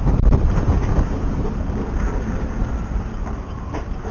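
Strong wind buffeting the microphone, a loud low rumble that eases off gradually.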